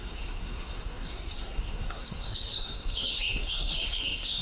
Unnamed Road, Gdańsk, Poland - Forest 1